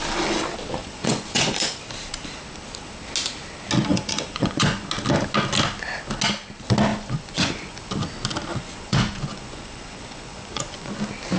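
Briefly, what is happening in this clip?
LEGO plastic bricks clicking and clattering as pieces are picked up and pressed onto a model.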